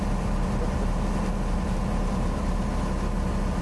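A boat's engine running with a steady low drone, under a rush of wind and sea.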